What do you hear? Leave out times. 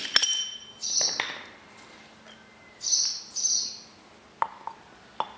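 Hammer striking a metal tube drift on a car driveshaft to drive off the old intermediate-shaft support bearing.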